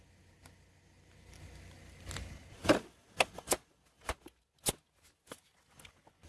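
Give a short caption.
A car tyre rolling over and crushing plastic tubes, packages and cartons on asphalt. It gives a string of sharp cracks and pops over a faint low rumble from the car.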